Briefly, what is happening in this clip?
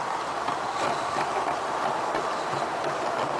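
16 mm scale model coaches rolling past close by on 32 mm gauge garden-railway track.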